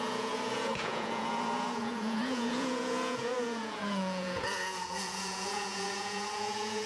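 Rally car's engine revving hard at high rpm as it drives up the stage, a steady high engine note that dips briefly in pitch a few times near the middle.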